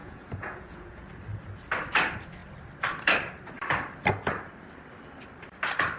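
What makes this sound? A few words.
wood lathe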